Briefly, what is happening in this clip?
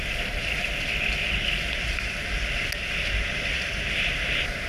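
Dog sled running over a packed-snow trail behind a team of dogs: a steady hiss of the runners on snow over a low rumble.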